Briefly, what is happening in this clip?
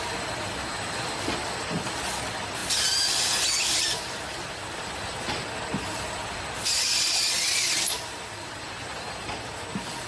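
A kitchen towel roll film-wrapping machine running steadily.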